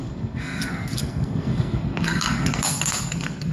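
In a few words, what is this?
crow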